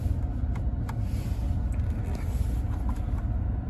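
Steady low rumble of a pickup truck's engine idling, heard inside the cab with the climate fan running. A few faint clicks come from the climate-control temperature knob being turned.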